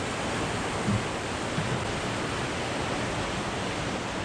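River weir in full flow: a steady rush of water pouring through the weir and churning below.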